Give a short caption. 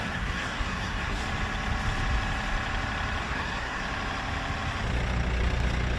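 John Deere 2038R compact tractor's three-cylinder diesel engine running while its grapple carries a tree.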